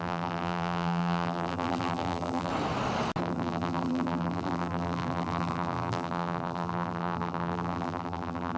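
Street traffic: a motor vehicle engine running with a low, steady hum over road noise. The sound drops out for an instant about three and a half seconds in.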